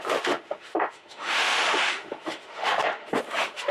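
Cardboard shipping box being opened by hand: the flaps knock and rustle, with a half-second rasp of cardboard or tape about one and a half seconds in and a sharp knock about three seconds in.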